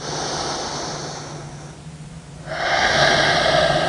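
A man's slow breath in and out through the nose, held in a yoga pose. There is a faint first breath in the first second, then after a pause a louder, longer breath from about three seconds in.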